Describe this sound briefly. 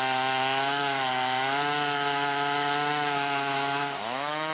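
Stihl two-stroke chainsaw running near full throttle, cutting into the base of a tree trunk.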